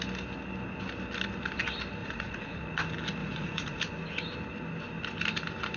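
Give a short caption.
Flat plastic strap strips being threaded and tucked through a woven mat by hand, giving irregular sharp clicks and crinkles.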